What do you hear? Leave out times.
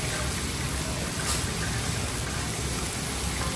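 Fish frying in hot oil: a steady, even sizzle.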